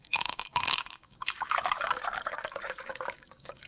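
Liquid being poured, a splashing, crackling pour that starts a moment in and runs for about three seconds before tailing off.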